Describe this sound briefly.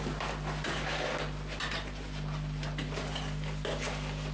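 Irregular metallic clinks, knocks and scrapes of a caver climbing down a wire caving ladder with metal rungs in a narrow rock shaft, with a steady low hum underneath.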